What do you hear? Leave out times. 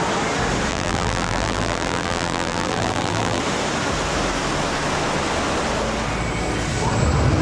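Water vortex tunnel effect: a steady rush of a large mass of water circulating around the tunnel walls.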